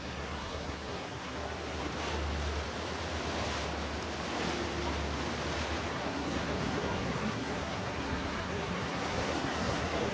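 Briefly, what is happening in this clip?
Powerboats running at speed, their engines rumbling under the rush of wake water, with wind buffeting the microphone.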